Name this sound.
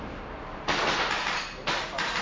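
airsoft rifle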